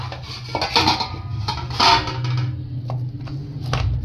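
Hands pressing and turning a ball of kneaded dough in a stainless steel bowl, with a few knocks and clinks of the metal bowl; the loudest knock comes about two seconds in. A steady low hum runs underneath.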